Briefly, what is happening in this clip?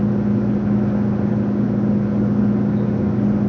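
Steady low hum with an even hiss of room background noise, unchanging throughout.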